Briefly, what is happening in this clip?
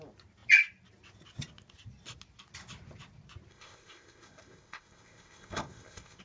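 Shiba Inu puppies playing.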